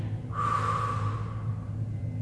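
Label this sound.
breathing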